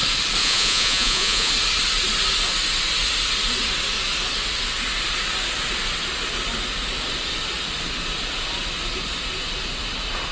Düsseldorf, HBF, Gleis - düsseldorf, hbf, gleis 18
At the main station on track numer 18
soundmap nrw: social ambiences/ listen to the people - in & outdoor nearfield recordings
24 January, 16:02